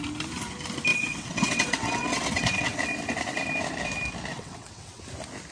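Hoverkart's self-balancing hoverboard giving a run of short, evenly spaced high-pitched beeps, about two a second, for about three seconds as the boy rides it.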